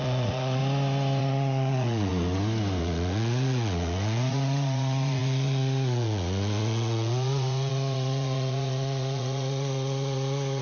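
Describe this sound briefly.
Chinese-clone Stihl MS660 two-stroke chainsaw running at full throttle in a chainsaw mill, ripping a slab lengthwise through dense red gum eucalyptus. Its pitch dips briefly several times as the engine bogs under the load of the cut.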